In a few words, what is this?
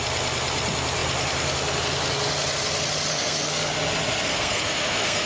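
truck engine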